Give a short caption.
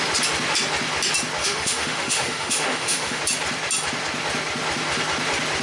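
Band sawmill running without cutting: a steady machine drone with an even low pulse.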